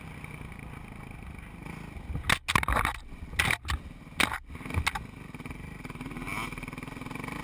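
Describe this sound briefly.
Dirt bike engine running and revving unevenly, heard from a camera on the rider, with brush scraping past.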